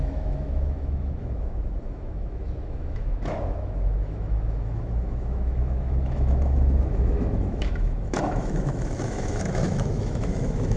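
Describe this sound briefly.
Skateboard wheels rolling over pavement in a steady rumble.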